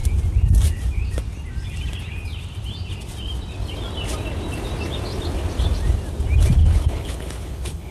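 Spade digging into mulched garden soil, with two dull thuds, about half a second in and around six and a half seconds in, while small birds sing.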